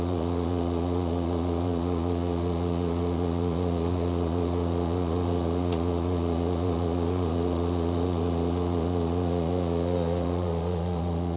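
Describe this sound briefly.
John Deere F935's three-cylinder diesel engine running at a steady speed as the tractor drives and turns.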